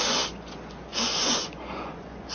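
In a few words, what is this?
noodle slurping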